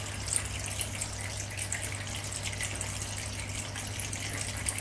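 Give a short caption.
Small tabletop water fountain running: a thin stream of water falling and splashing steadily into a shallow basin, with a steady low hum underneath.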